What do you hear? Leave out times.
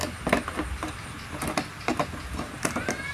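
Light clicks and taps as a small paint brush is worked and dipped into an open paint can.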